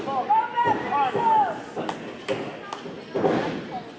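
Spectators yelling in high voices in a large hall, then three sharp smacks about half a second apart from the wrestling ring, followed by a heavier thud near the end.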